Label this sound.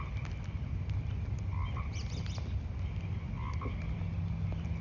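frog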